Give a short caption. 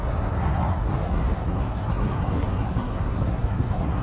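Car driving on a road: a steady low rumble of road and wind noise.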